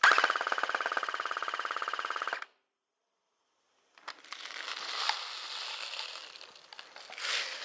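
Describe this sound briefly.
Airsoft electric gun firing two long full-auto bursts of rapid, evenly spaced shots.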